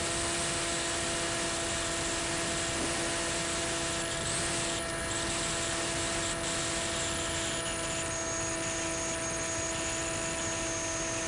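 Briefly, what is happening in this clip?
Onboard sound of an FPV RC model plane's electric motor and propeller: a steady droning whine under heavy wind rush on the camera microphone.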